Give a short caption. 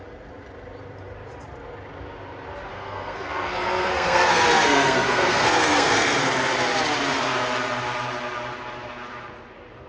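MotoGP race bikes' 1000cc four-cylinder engines at high revs as they pass on the track, the pitch dropping again and again in quick successive sweeps.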